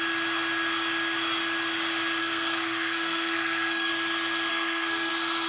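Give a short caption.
Mallory Master Travel compact hair dryer running steadily, a level motor whine over the rush of blown air.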